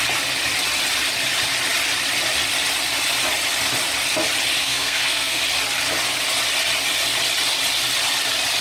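Shredded chicken and pickled mustard stem sizzling in a nonstick wok while being stir-fried with a spatula: a steady, even sizzle.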